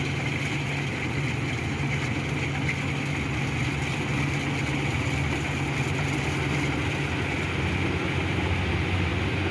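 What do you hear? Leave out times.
Javatech rice combine harvester running steadily while it cuts and takes in standing rice: a constant engine drone with a steady mechanical hiss over it.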